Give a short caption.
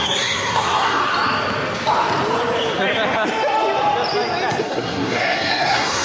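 Live pickup basketball game in a large, echoing gym: a basketball bouncing on the hardwood, short high squeaks, and players' voices calling out.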